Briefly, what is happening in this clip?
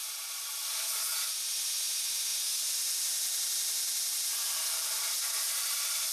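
Northridge belt grinder running.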